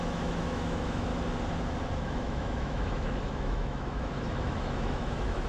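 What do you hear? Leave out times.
Diesel engine of an MSRTC state-transport bus running under way, heard from inside the driver's cabin: a steady drone over heavy road and tyre rumble.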